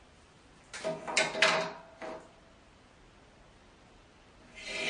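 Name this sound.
cordless drill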